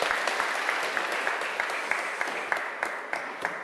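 Audience applauding: dense, many-handed clapping that starts to thin out and fade near the end.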